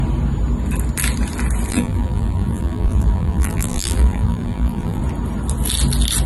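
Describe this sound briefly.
Skewers being pulled out of roasted chicken drumsticks, the crisp skin and meat crackling and tearing in a few short separate scrapes.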